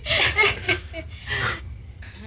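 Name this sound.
laughter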